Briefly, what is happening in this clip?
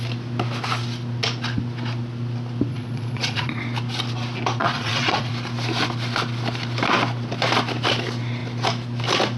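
Plastic VHS cassettes and cases being handled.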